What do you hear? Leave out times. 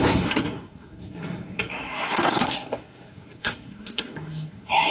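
A commercial gym's steel exterior door being opened.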